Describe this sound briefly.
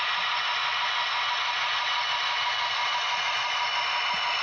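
Tsunami 2 sound decoder in an HO-scale Athearn Genesis SD70M model playing a diesel prime mover running steadily in notch one, heard through the model's small speaker.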